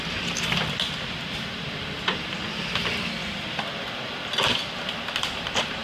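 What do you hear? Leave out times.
A tow truck's engine runs steadily while its winch cable pulls an overturned car back toward its wheels. Sharp metal clanks and knocks from the rigging and the shifting car body come on top.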